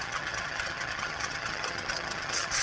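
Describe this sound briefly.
Diesel engine of a three-axle trial truck running steadily as the truck crawls slowly through deep mud.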